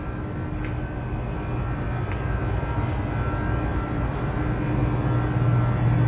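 Steady drone of industrial air handling and cooling machinery, a low hum with a few faint higher whines, growing slightly louder toward the end, with a few faint clicks.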